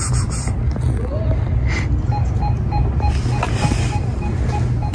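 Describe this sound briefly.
Steady low background hum.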